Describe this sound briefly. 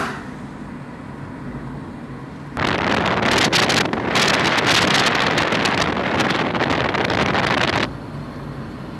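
Steady engine and road noise heard from inside a moving vehicle at highway speed.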